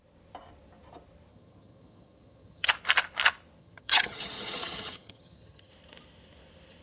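A few quick dry scrapes about two and a half seconds in, then a match struck on a matchbox catches with a sharp flare and hisses for about a second as it burns.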